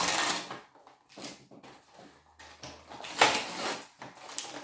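Plastic and foil toy packaging being pulled open and crinkled by hand: a loud rustle for about a second at the start, then scattered crackles and rustles, with a sharper crackle about three and a half seconds in.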